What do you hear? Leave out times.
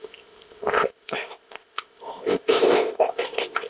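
A person eating spicy soft-tofu soup with chewy jjolmyeon noodles.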